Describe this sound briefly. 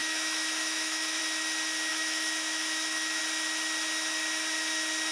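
Homemade bee vacuum's motor running, pulling bees off the comb through a smooth hose.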